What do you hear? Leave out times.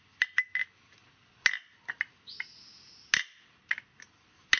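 A cheap laminated-steel padlock struck again and again against the steel back of an axe head: about a dozen sharp metallic clinks with a short ring.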